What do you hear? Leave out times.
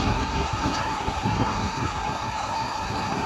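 Diesel engine of a 2009 International WorkStar 7400, a 7.6 L six-cylinder International MaxxForce DT, idling steadily.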